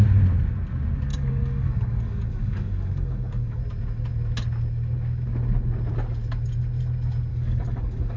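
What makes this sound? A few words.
car engine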